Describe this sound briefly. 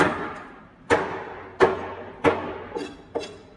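A heavy knife chopping through raw fish onto a plastic cutting board: about a dozen sharp, irregularly spaced chops, each with a short echo off the tiled walls.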